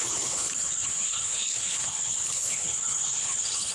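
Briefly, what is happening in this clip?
Steady, high-pitched insect drone in the background, like crickets.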